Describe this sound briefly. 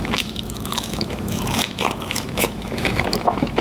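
Close-miked chewing and biting of fries smothered in melted cheese and sauce, and of a cheeseburger: a dense, irregular run of sharp wet mouth clicks and smacks.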